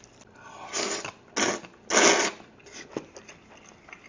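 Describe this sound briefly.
Close-miked chewing and slurping of jjajangmyeon (noodles in black-bean sauce).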